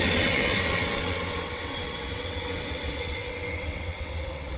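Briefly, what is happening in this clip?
Queensland Rail electric train pulling out and running away from the platform.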